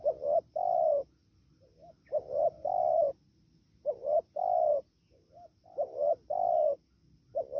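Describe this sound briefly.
Spotted dove (tekukur) cooing.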